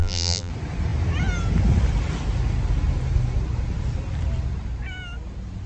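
Street cat meowing three times: short calls that fall in pitch, at the start, about one and a half seconds in and again about five seconds in, over a low background rumble.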